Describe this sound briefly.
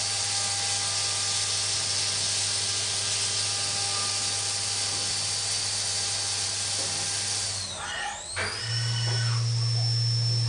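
Doosan DEM 4000 CNC mill cutting under flood coolant: a steady hiss of coolant spray and cutting, with a high spindle whine and a low hum.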